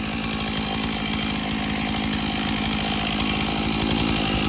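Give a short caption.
Chainsaw running at high revs while cutting timber, its engine note sagging and recovering again and again as the chain bogs in the wood.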